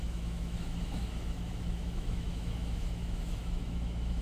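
Truck engine running at a steady pace while driving, heard from inside the cab as an even low drone with road noise.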